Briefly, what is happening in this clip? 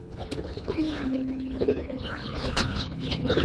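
Domestic pigeons cooing in a loft.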